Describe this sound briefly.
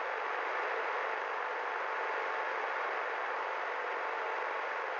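CB radio receiver static: a steady, loud hiss from the radio's speaker with a faint steady whistle in it, heard on the open channel between transmissions.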